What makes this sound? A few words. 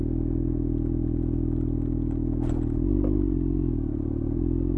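motorcycle exhaust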